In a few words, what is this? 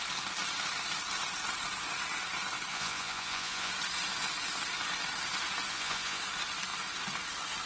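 frying food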